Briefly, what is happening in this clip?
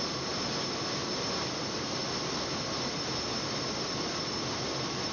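Steady, loud din of giant gas engines running in a steel-mill engine house: a dense, unbroken machinery roar with a steady high-pitched whine over it.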